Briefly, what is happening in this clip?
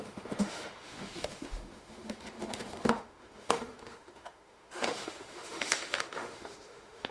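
Cardboard box being handled and opened: the lid sliding and scraping off, with taps, knocks and paper rustling.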